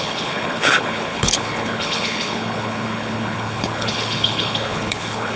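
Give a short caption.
Rustling and a few sharp snaps of dry leaf litter and twigs underfoot in woodland.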